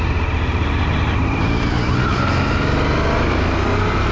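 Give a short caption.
Motorcycle engine running at road speed under steady wind rush on the microphone.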